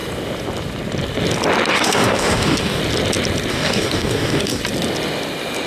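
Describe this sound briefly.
Skis sliding and hissing over snow, with wind noise on the microphone.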